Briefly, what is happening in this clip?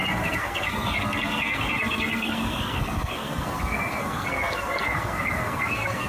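Birds chirping outdoors in quick runs of short high notes throughout, over steady low background noise.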